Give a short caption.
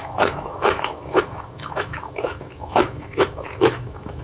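Close-up crunching and chewing of raw cucumber, many crisp crunches in an uneven rhythm.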